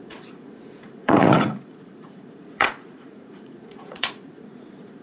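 Plastic shrink wrap being slit with a knife and pulled off a Blu-ray case: one loud crackling tear about a second in, then a few short sharp clicks of plastic.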